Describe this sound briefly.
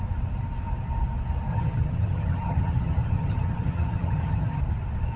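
Steady low rumble of tyre and engine noise inside a vehicle cruising on a motorway, with a faint steady whine above it.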